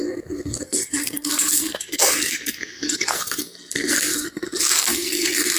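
Footsteps over loose stones and dry debris, with irregular small clicks and clinks of rock underfoot, over a faint steady hum.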